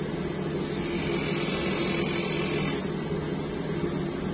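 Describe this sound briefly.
Bench grinder running steadily while the steel blade of a spoon-carving hook knife is ground on its emery wheel.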